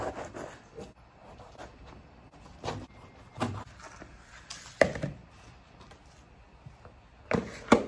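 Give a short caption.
Kitchen knife cutting through a pomelo's thick rind and knocking on a flexible cutting board, with irregular knocks and scrapes.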